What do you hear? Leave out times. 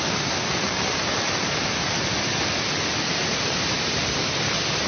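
Brown floodwater rushing and churning over a dam spillway: a loud, steady roar of turbulent water.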